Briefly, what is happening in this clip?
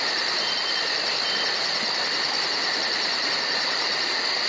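Steady chorus of crickets trilling, over an even background hiss.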